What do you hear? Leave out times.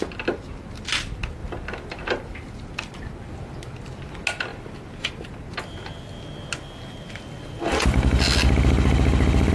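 Yamaha SR400's air-cooled single-cylinder engine, with a Goods tapered-cone slip-on muffler, being kick-started. Light clicks and knocks come first.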